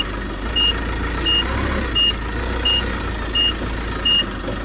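Vehicle reversing alarm beeping evenly, about three beeps every two seconds, over a steady low engine rumble.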